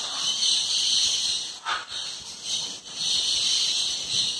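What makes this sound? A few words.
insects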